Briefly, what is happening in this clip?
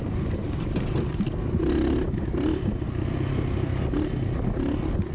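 Dirt bike engine running as the bike is ridden along a sandy trail, its pitch rising and falling with the throttle.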